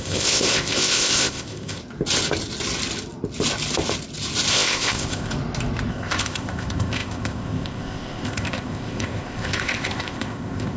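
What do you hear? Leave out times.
Paper takeout packaging rustling and crinkling as a hot dog in a paper box is unpacked and set on a ceramic plate.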